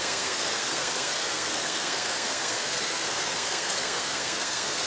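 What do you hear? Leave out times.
Heavy rain falling steadily: a dense, even hiss of countless drops with no break or change.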